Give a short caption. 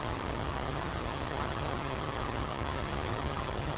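Ocean surf washing steadily onto the beach.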